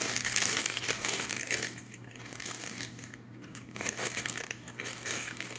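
Clear plastic wrapping crinkling as hands squeeze it and open it to take out a lump of white cold porcelain clay. The crinkling comes in two spells, with a lull a little before the middle.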